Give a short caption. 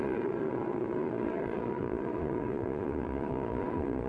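Southern Pacific diesel locomotives, with helpers, working hard up the grade, heard from afar as a steady drone with several held tones.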